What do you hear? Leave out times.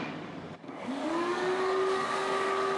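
Shop vacuum switched on: after a sharp click.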